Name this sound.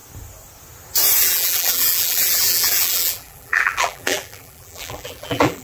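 spray bottle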